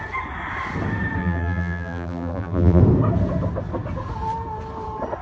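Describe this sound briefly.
Kelso gamefowl roosters clucking and crowing, many short calls overlapping.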